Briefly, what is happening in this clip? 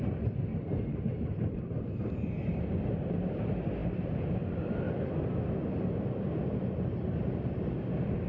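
Big Thunder Mountain Railroad mine train cars rolling on their steel track: a steady, loud rumble of wheels.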